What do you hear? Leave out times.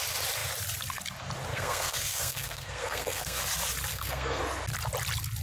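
Hands sloshing muddy water in a plastic tub and crumbling wet clumps of dirt into it, with irregular splashes, trickles and drips as water and crumbs fall back into the tub.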